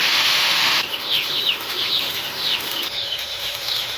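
Angle grinder cutting the steel of a dog cage, a loud steady hiss that stops abruptly about a second in. After that, chickens peep with rapid high falling chirps, several a second, over a faint hiss.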